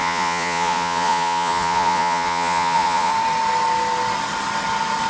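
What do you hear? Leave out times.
Toy hair dryer running.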